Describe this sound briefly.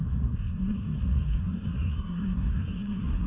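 Snowmobile engine running at a steady trail-riding speed, with track and wind rush.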